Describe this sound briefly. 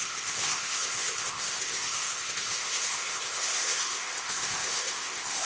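N-gauge model train running on its track: a steady high-pitched whir and hiss of the motor and wheels on the rails, with fine clicking over the rail joints.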